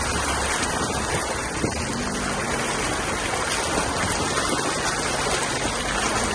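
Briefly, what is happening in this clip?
Jeep Gladiator driving slowly on a dirt trail: a low engine drone under a steady rushing noise.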